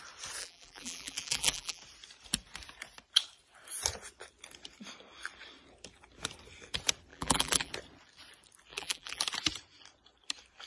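Eating takeout close to the microphone: a plastic fork clicking and scraping in a plastic container, plastic crinkling, and chewing of crispy food, in irregular clicks and crackles.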